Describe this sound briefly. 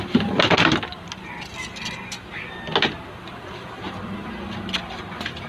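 Sharp knocks and clatter as the plastic bottle target is struck and knocked down against the concrete.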